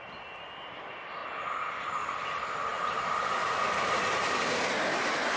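Electric multiple unit, a DB Class 1440, approaching on the track: the rolling noise of its wheels on the rails grows steadily louder throughout, with a steady singing tone from about a second in until past the middle.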